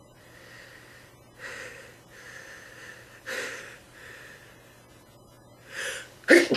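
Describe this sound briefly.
A person's sneeze, held back: three faint, catching in-breaths build up.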